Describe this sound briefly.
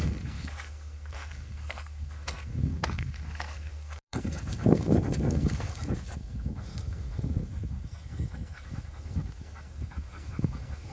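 A large dog panting in repeated short breaths, open-mouthed, as it walks over loose dirt.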